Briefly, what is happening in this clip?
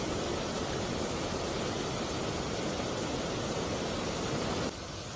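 Steady rush of river water running through rapids over boulders.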